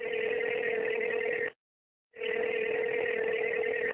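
A telephone ringing twice, each ring about a second and a half long with a short pause between.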